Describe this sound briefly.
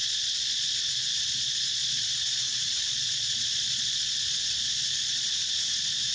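A loud, steady insect chorus: a continuous shrill drone in several high pitches.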